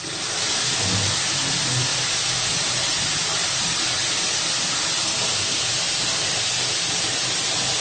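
Running water spraying steadily with an even, loud hiss, starting suddenly and cutting off sharply near the end.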